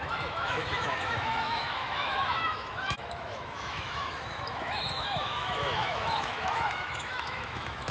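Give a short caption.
Volleyballs being struck in a rally, several sharp smacks of ball on hands and arms, over a steady din of many voices talking and calling in a large, echoing sports hall.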